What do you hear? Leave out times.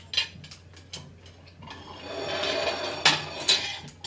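Metal fork and ceramic plates clinking as the plates are handled and stacked.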